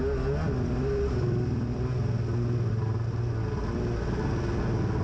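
Jet ski engines running steadily at speed, with wind noise on the microphone.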